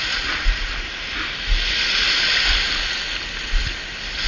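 Small waves washing in and out along a gravel lake shore, the wash swelling and easing, with wind buffeting the microphone in irregular low thumps.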